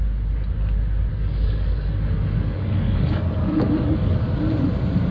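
Small electric freshwater pressure pump running steadily, pushing water through its test hoses and building pressure.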